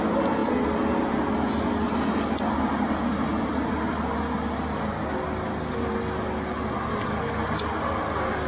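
Military attack helicopter flying past, its rotor and turbine engines making a steady drone. There is a sharp click about seven and a half seconds in.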